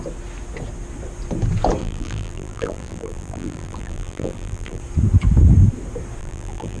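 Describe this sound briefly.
Water lapping against a small aluminum boat's hull.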